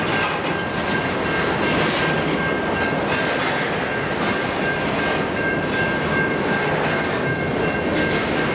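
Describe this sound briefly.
Loaded freight train of covered grain hopper cars rolling past close by: a steady rumble of steel wheels on rail with occasional clicks, and a steady high-pitched squeal from the wheels held throughout.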